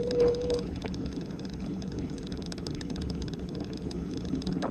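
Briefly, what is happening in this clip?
Dog scooter rolling fast over a dirt and leaf forest path behind two Siberian huskies: a steady rumble from the wheels and frame.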